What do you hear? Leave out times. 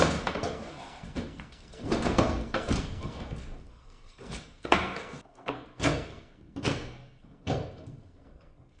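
Corded oscillating multi-tool with a wood blade cutting into the wooden cabinet panel.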